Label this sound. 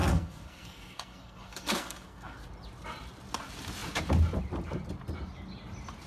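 dog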